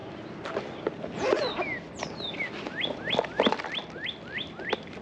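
A songbird singing: two quick falling whistles, then a run of about eight short rising notes, roughly three a second. Scattered clicks and knocks sound around it.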